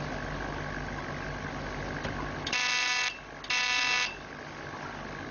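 Two short buzzing beeps of the same steady pitch, each about half a second long with a brief gap between them, over a steady low hum.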